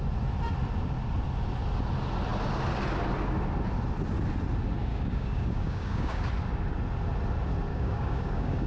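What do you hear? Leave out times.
Steady low rumble of wind and road noise on a microphone riding along a road in a moving vehicle.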